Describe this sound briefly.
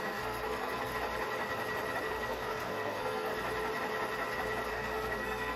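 Full-size metal lathe running at a steady speed, with an even high whine over its gear hum. A centre drill in the tailstock is fed into the spinning brass bar to spot a centre dimple.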